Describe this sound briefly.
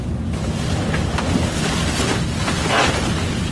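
Rustling and crinkling of bubble wrap and plastic packing, and a cardboard shipping box being handled, as parts are lifted out by hand. It comes as a run of short, irregular scrapes and rustles.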